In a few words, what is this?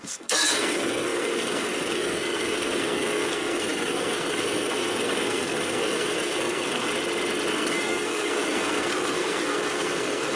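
outboard motor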